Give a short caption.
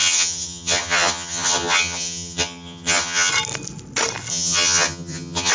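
A hand spade digging and scraping through grassy soil, crunching earth and roots, stroke after stroke.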